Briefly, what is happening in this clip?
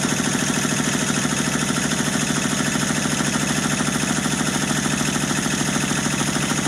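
Brother PR655 six-needle embroidery machine stitching.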